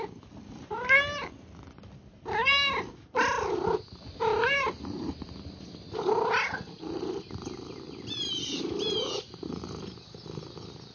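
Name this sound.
cat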